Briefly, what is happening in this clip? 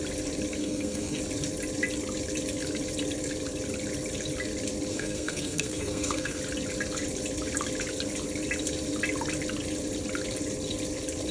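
Water flowing steadily through a gold cup vortex concentrator, swirling in the clear cylinder so that gold settles in the cup, with a steady hum underneath and scattered faint ticks.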